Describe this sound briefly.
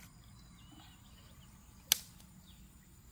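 Water sloshing and splashing in irregular strokes as hands wash a skinned crocodile carcass in a shallow stream.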